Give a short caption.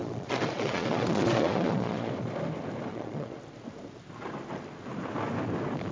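Heavy rain with rumbling thunder.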